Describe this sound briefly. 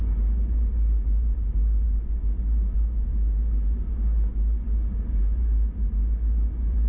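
Steady low rumble of an off-road vehicle driving along a muddy dirt trail, picked up by a camera mounted on its hood.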